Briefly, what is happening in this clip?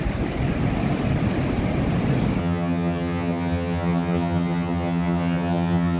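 Steady rumble of ocean surf breaking on the beach, with wind buffeting the microphone.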